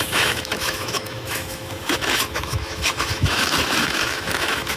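Cardboard model siren rotor being spun by hand, giving a dry rustling and scraping of cardboard with one sharp knock about two seconds in. No siren tone.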